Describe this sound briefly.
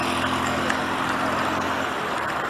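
Steady wind and road rush on the microphone of a moving bicycle.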